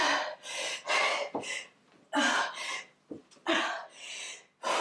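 A woman breathing hard and fast from the exertion of fast bodyweight exercise: short, forceful breaths in and out, nearly two a second, often in quick pairs. She is out of breath.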